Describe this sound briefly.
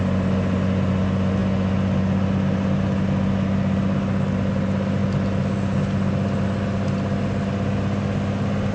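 A 24-valve Cummins 5.9-litre inline-six turbodiesel in a 2002 Dodge Ram pickup running steadily under heavy load as it tows a trailer carrying a roughly 22,000 lb bulldozer at low speed.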